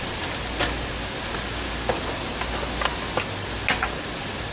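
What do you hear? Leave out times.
Scattered light clicks and taps as hands handle a plastic cooking-oil bottle and paper towel to oil the grill grate.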